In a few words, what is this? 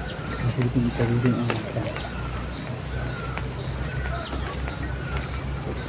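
insect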